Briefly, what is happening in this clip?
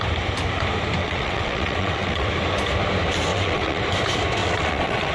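H0-scale model train rolling along the track: a faint steady rolling sound with many small clicks from the wheels on the rails.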